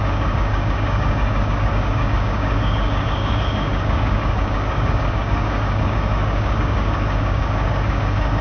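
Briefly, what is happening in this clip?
Diesel engine of a Class 43 High Speed Train power car idling steadily.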